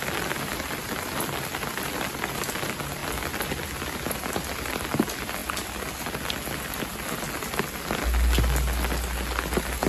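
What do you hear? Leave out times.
Steady rain falling on a wet paved lane and roadside plants, with scattered drips.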